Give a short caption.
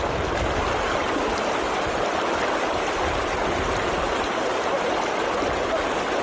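Shallow stream running steadily over rocks, a continuous rushing, babbling water sound.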